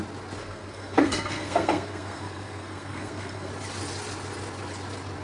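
Dishes and a bowl handled at a kitchen sink: a heavy knock at the start, then two ringing clatters about one and one and a half seconds in. A faint hiss follows later, over a steady low hum.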